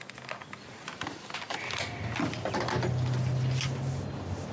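Light clicks and knocks, scattered irregularly, over a low hum that swells in the middle and fades again.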